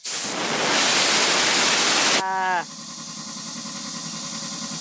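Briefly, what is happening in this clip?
Water hissing out of a hose's trigger spray nozzle as it is squeezed on and off in bursts.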